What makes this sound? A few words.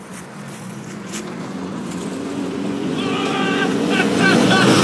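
buggy engine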